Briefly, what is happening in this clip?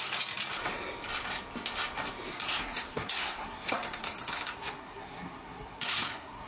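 Metal clicking and clinking of bolts, nuts and hand tools against a steel truck bed rack frame during assembly. The clicks come in quick runs.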